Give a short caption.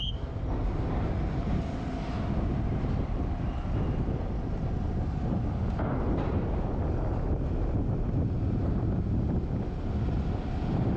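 Heavy diesel lorry and cars driving off a ferry and up the ramp.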